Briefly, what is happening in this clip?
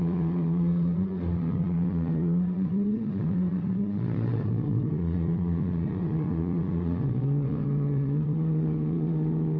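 1999 Polaris Trail snowmobile's two-stroke engine running under way at a fairly steady pitch.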